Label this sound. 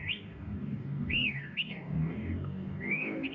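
cockatiel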